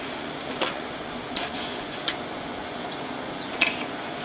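Steady mechanical hum, with a few light metal clicks and knocks as a MerCruiser sterndrive is worked off its bell housing on the boat's transom.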